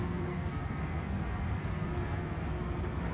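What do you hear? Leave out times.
Heavy demolition machinery running at a building teardown.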